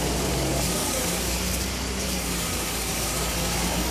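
Kobelco SK210 excavator's diesel engine running steadily with a deep low hum, heard from inside the operator's cab while the boom and bucket are worked.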